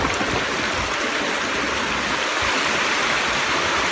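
Small mountain stream running over rocks, a steady rush of water.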